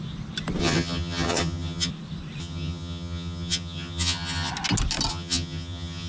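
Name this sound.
fishing gear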